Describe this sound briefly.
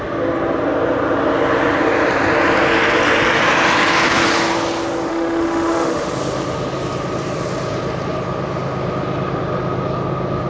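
Approaching diesel freight train.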